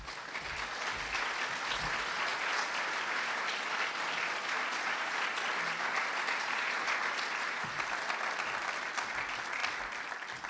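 Audience applauding: a steady round of clapping that starts at once and dies away near the end.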